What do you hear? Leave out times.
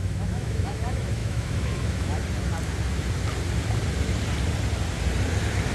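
Small motorcycle engines running at idle, a steady low drone.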